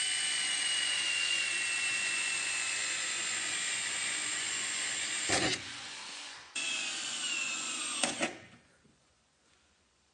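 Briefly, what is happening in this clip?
Cordless drill boring a pilot hole into the truck bed floor: a steady motor whine whose pitch sags slowly as the bit cuts.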